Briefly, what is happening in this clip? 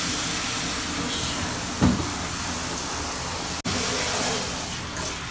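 Water spraying from a handheld shower head into a plastic folding tub, a steady rush that later plays onto a cat's fur.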